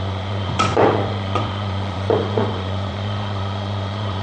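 Oscar DA1000 slow juicer's motor running with a steady low hum as its grinding head crushes Siamese cassia leaves. A short knock comes about a second in, and two lighter ones around two and a half seconds in.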